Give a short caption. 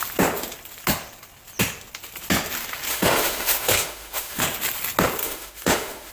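Wood being chopped with a blade.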